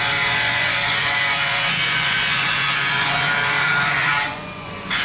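Hand-held power cutting tool whining steadily as it cuts sheet metal, enlarging a hole in a car hood. About four and a half seconds in it is let off briefly, the pitch winding down, then it is run up again.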